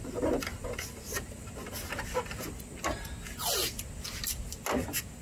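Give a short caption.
Blue painter's tape being pulled off the roll and torn, in a few short rips.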